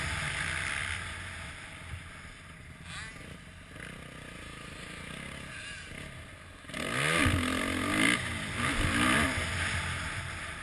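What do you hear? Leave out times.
Motocross bike engine revving hard and easing off over and over as it is ridden round a track, rising and falling in pitch, heard through a helmet-mounted camera with a steady rush of wind noise.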